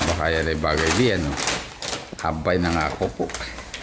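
A man's low, drawn-out vocal sounds, not words, in two stretches, the first rising in pitch at its end.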